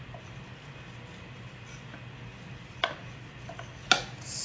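Wooden spoon stirring in a red plastic bowl, with two sharp knocks of the spoon against the bowl, about three and four seconds in, and a brief hiss near the end.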